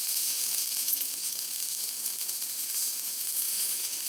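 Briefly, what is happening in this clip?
Bread sizzling in a hot oiled non-stick frying pan, a steady hiss, with soft scraping as a steel spoon spreads Schezwan chutney over the slice.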